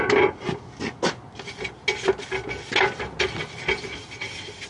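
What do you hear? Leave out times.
Stiff-bristled hand brush scrubbing across a table top in quick rasping strokes, with scattered knocks and scrapes.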